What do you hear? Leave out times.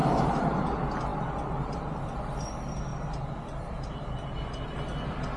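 Steady low rumble of vehicle and street noise heard from inside a car cabin.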